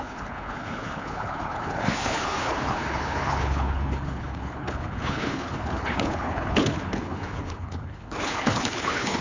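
Traxxas X-Maxx and Slash radio-control trucks driving through snow: electric motors whining and tyres churning and crunching the snow, with a few sharp knocks.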